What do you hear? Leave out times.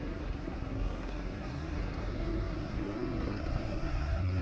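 Clicks, scrapes and rustling from motorcycle boot buckles and riding gear being fastened.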